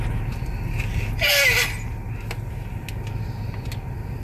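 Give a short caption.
Steady low rumble of a car heard from inside its cabin.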